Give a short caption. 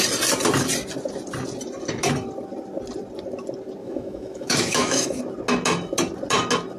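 Metal ladle clinking and scraping against a stainless steel saucepan while scooping out boiled tomatoes, jalapeños and cooking water, with short splashing and pouring sounds.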